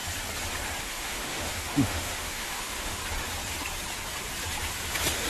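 Steady hiss of running water from a small mountain spring. About one and a half seconds in there is one short low falling sound.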